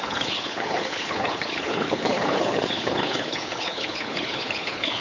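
Komatsu turbo diesel engine of a rice-cargo boat running steadily while the boat is underway.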